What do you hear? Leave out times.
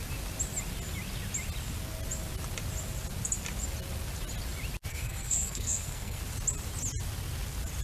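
Small songbirds chirping: short, high chirps scattered throughout, with a couple of quick runs of lower repeated notes, over a steady low rumble.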